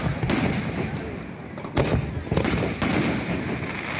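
Aerial fireworks shells bursting: about six sharp booms, one at the start, one about half a second in and a tight cluster from about two to three and a half seconds in, each trailing off in a rumbling echo.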